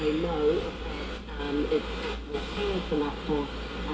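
Cassette tape playback through the Crosley CT100B's small speaker of a recorded Radio New Zealand broadcast: a faint, thin-sounding announcer's voice over steady tape and radio hiss.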